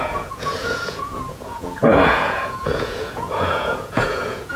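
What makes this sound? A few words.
breathing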